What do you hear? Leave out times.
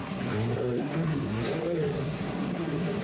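Race car engines running.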